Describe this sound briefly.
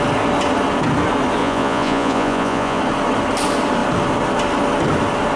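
1948 Warner & Swasey No. 5 ram-type turret lathe running with a steady gear and motor hum.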